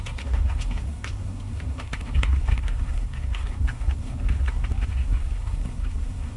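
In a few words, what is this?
keyboard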